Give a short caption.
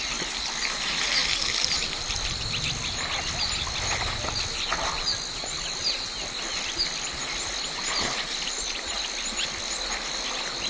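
Bush ambience: a steady high-pitched insect drone with frogs calling and scattered chirps over it.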